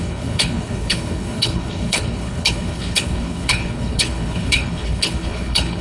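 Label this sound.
clock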